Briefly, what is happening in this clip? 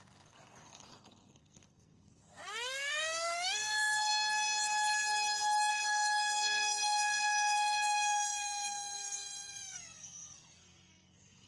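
Electric motor of a foam radio-controlled model jet: a couple of brief throttle blips that rise and fall in pitch.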